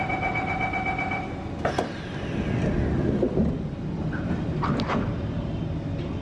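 C151 train's door-closing warning tone sounding steadily for under two seconds, then the sliding doors shutting with a sharp knock about one and a half seconds in, followed by a falling whine and a second sharp clunk about four and a half seconds in, over the steady hum of the standing train.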